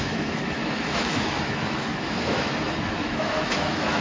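Steady rushing noise of wind on the camcorder's microphone outdoors.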